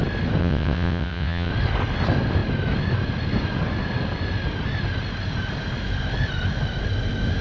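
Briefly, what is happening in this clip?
Triumph Tiger XC motorcycle's three-cylinder engine running at steady revs on a rough dirt track.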